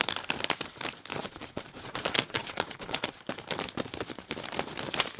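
Close-up crackling and scratching right at the phone's microphone: a dense, irregular run of small clicks in quick succession. This is typical of ASMR ear-exam sounds made by rubbing or handling things against the mic.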